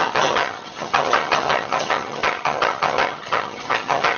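A wooden spoon knocks and scrapes against an enamelled pot as thick risotto is worked hard, about four strokes a second with a brief pause just before a second in.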